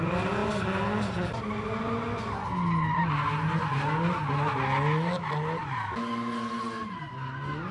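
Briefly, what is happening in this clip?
Nissan Silvia S14 drift car sliding through a circle: its engine revs rise and fall over and over over tyres squealing and skidding.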